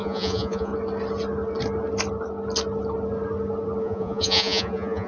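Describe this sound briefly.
Close-miked eating: pav bread scooped through soft bhaji and chewed, with wet squishing and a handful of sharp mouth clicks and smacks.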